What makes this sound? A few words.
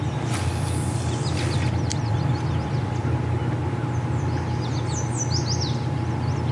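bird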